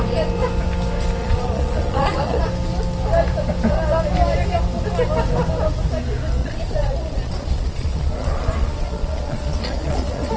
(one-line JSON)
{"title": "Moscow, Filevskaya naberezhnaya - Hare Krishnas in the Rain", "date": "2011-08-20 20:10:00", "description": "Hare Krishnas, Park, Quay, Rain\nMarantz PMD-661 int. mic.", "latitude": "55.74", "longitude": "37.46", "altitude": "131", "timezone": "Europe/Moscow"}